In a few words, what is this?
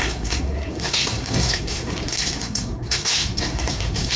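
foil wrapper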